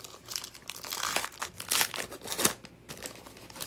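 Crinkling and tearing of a trading-card pack wrapper being opened, in crackly bursts over about two seconds with the sharpest rips near the middle, then a few fainter crinkles.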